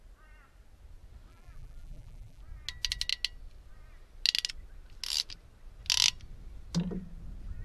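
A hand ratchet clicking as an air-conditioning hose fitting is tightened: a quick run of clicks a little over two seconds in, then three short bursts of rapid clicking about a second apart, followed by a dull knock.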